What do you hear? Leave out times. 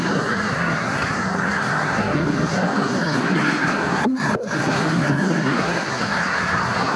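A roofing torch burning steadily as its flame heats the underside of a bitumen cap sheet flashing, melting the material at the angle change.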